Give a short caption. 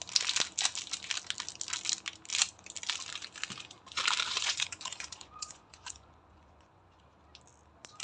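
Crinkly plastic wrapping and a bubble-wrap bag crinkling and rustling in the hands as a small parcel is unwrapped.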